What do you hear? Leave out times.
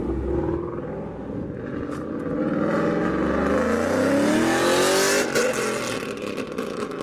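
Cars accelerating hard one after another, loud throughout. Their engines rev up in repeated climbing runs, each broken off by a drop in pitch at a gear change.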